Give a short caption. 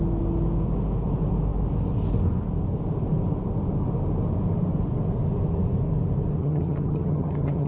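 Steady in-cabin road and engine noise of a 2022 Honda Accord Sport 1.5T cruising at highway speed, mostly a low rumble.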